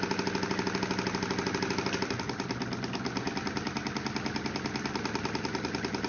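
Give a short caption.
Student-built compressed-air engine running with a fast, even pulsing beat.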